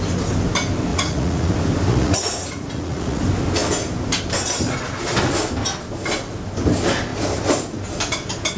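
Kitchen clatter during plating: metal spoons, pans and pots clinking and knocking against china plates and steel, many quick sharp clinks over a steady low hum.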